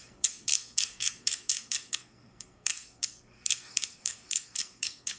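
X-Acto hobby knife blade scraping along the edge of a 3D-printed N scale plow part in quick short strokes, about four a second, with a brief pause near the middle. The blade is shaving off support nubs and truing up the edge.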